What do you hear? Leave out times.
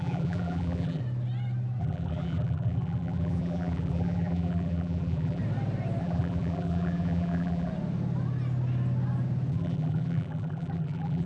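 Deep, steady engine drone of a restored WWII tank running close by, swelling and easing slightly, under the chatter of a crowd.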